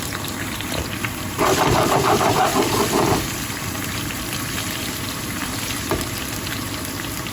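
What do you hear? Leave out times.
Whole spices, garlic-ginger paste and chilies sizzling gently in oil on low heat, the tempering (tadka) for a daal.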